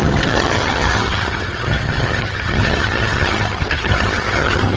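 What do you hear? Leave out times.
Wind buffeting the microphone of a downhill skier, with skis hissing over packed snow.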